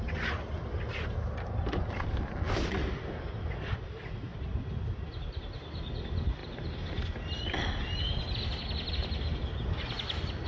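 A key working a front-door deadbolt and the latch as the door is unlocked and opened: two sharp clicks about a second apart, the second the loudest. Later a bird chirps rapidly in the background, over a steady low rumble.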